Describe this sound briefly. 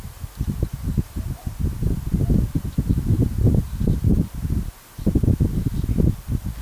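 Carving knife shaving small slices off a wooden figure held in the hand, taking off bandsaw marks.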